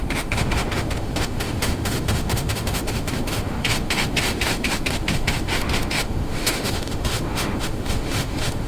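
A small paintbrush scrubbing and dabbing glue onto textured model scenery, the bristles rasping in quick, irregular strokes.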